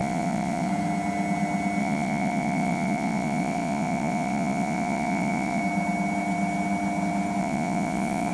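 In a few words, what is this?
washing machine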